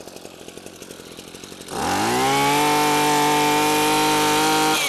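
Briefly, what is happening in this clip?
Maruyama JC26S brushcutter's small two-stroke engine idling steadily.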